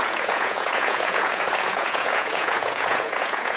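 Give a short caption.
Concert audience applauding steadily.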